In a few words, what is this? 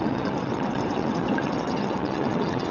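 liquid pouring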